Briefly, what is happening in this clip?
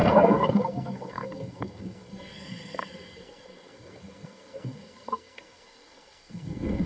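Scuba diver breathing through a regulator underwater.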